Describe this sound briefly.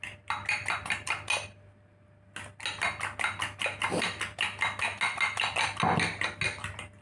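Fork beating raw eggs in a glass bowl.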